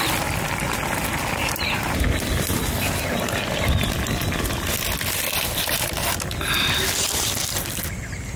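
Dry leaves crinkling and rustling in the hands as they are used as pot holders to lift a hot kadai off a wood-fired brick stove, with a couple of low knocks from the pan. The handling stops near the end, leaving quieter outdoor ambience.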